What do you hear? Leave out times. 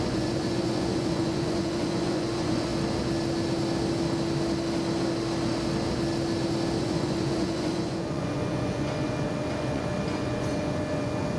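CNC machining of a grey cast iron (GG25) engine block: a steady spindle hum over a continuous cutting hiss.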